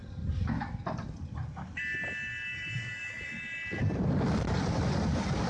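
A horn sounds one steady blast for about two seconds. It then gives way to the crash of a heavy marble block toppling off the quarry face, a long spell of stone breaking and rubble sliding.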